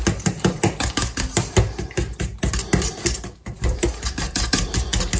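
A metal utensil beating cake batter in a stainless steel bowl by hand, with quick, uneven clicking and scraping against the bowl, several clicks a second.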